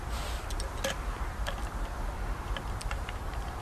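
Light clicks and ticks from a small metal-capped bottle being handled: a short hiss just before a sharp click about a second in, then a few lighter ticks, over a steady low rumble.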